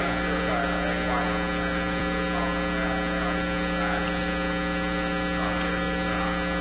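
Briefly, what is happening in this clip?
Steady electrical mains hum with many overtones, under faint, distant speech from someone away from the microphone.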